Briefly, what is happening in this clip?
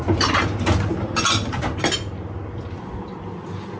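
Ceramic cups, glassware and kitchen utensils clinking and clattering as they are handled in kitchen drawers. The sharp clinks are scattered.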